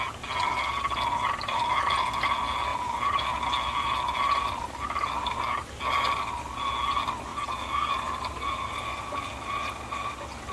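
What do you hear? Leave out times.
Water running steadily into an aquarium tank.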